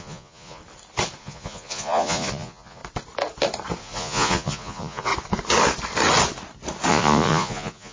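A cardboard shipping box being opened by hand: a run of knocks and clicks with several longer scraping, tearing bursts, loudest in the second half.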